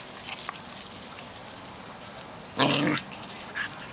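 A dog gives one short, low growl about three seconds in, a play growl as the dogs tussle.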